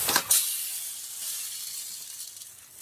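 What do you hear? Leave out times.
A few sharp clicks.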